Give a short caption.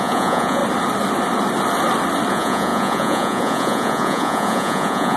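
Splash-pad fountain jets spraying, a steady rush of water.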